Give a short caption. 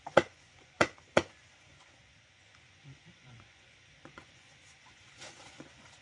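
Machete chopping bamboo.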